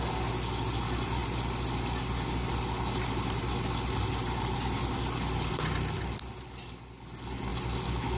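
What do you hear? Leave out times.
Steady trickling, running water from an aquaponics system, with a low hum underneath.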